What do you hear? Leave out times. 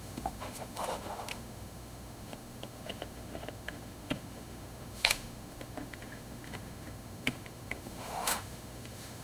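Scattered small clicks and knocks from hands handling gear at a desk and workbench, over a low steady hum.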